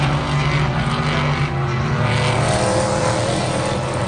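A group of race cars passing on the circuit, their engines running loud and steady, with one engine note rising and then falling around the middle.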